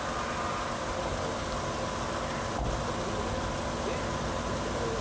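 A small boat motor running steadily at low speed: an even hum over a low rumble, with one short knock about two and a half seconds in.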